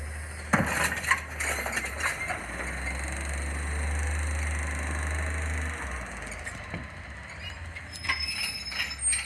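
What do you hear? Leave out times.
CNG Autocar Xpeditor garbage truck with a Heil Rapid Rail automated side-loader at work: a steady low engine and hydraulic drone, with knocks and clatters as the arm dumps a cart.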